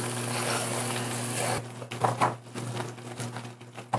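Pecan praline, with brown sugar and butter caramelizing, sizzling softly in a small saucepan. The sizzle cuts off suddenly about two seconds in. A few faint scrapes and taps of a spatula follow as the mixture is scraped into a glass bowl.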